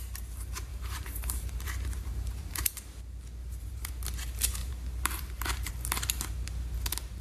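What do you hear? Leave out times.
Blue slime being squeezed from plastic piping bags and kneaded by hand: sticky crackles, pops and crinkles in quick irregular succession.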